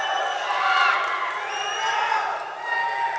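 A crowd cheering and shouting, a dense mix of many voices with no single speaker standing out.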